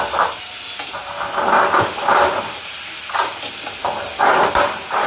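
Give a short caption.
Thin steel sheet being handled and knocked: irregular metallic clanks and wobbling rattles, sometimes several in quick succession.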